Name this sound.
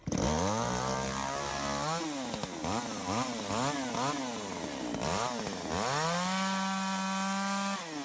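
chainsaw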